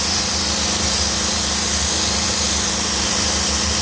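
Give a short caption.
DOFF superheated-steam cleaner running: a steady machine hum under a high, constant hiss of steam jetting from the lance onto stone and brick.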